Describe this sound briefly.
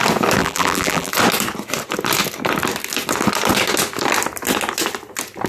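A foil-lined Doritos Dinamita snack packet crinkling loudly as hands handle it and pull it open.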